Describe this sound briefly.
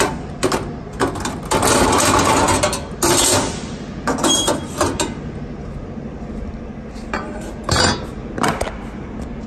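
Irregular metallic clanks and scrapes of plasma-cut sheet-steel pieces being handled and knocked against steel.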